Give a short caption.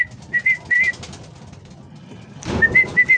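A person whistles short, slightly rising chirps, mostly in pairs, a signal to racing pigeons in their loft.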